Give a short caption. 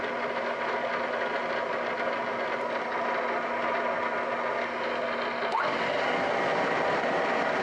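Drill press running off a phase converter, a steady electric motor hum.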